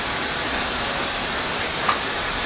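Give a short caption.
Hand-held hair dryer blowing steadily, a constant airy rush, with a couple of small clicks.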